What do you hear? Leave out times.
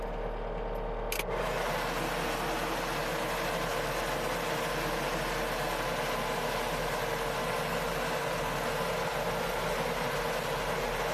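Skid steer engine running steadily, heard from inside its cab.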